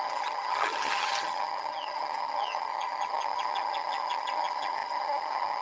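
Water splashing and sloshing as a man wading waist-deep handles a fishing net, with the biggest splash about half a second in, over a steady hum. A bird gives two short falling chirps, followed by a quick run of ticks.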